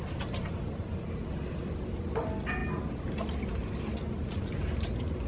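Corgi puppy lapping water from a metal bowl: scattered wet laps and small splashes over a steady low hum.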